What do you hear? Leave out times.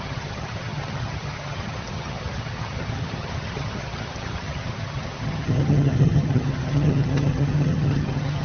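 Steady rain falling on palm fronds and broad leaves.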